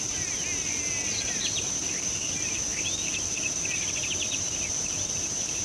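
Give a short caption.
Steady high-pitched insect chorus, cricket- or cicada-like, with scattered short bird chirps and twitters over it.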